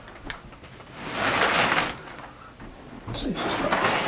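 Rustling and brushing as a freshly unpacked foam mattress and its plastic wrapping are handled, in two swells about a second long each.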